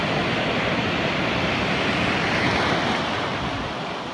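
Small waves breaking in shallow surf: a steady rush of whitewater that swells a little in the middle and eases near the end, with wind buffeting the microphone.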